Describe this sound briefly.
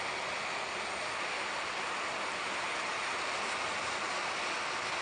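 Small propane torch burning with a steady, even hiss as its flame heats an aluminum boat hull to melt a fluxless brazing rod into a hole.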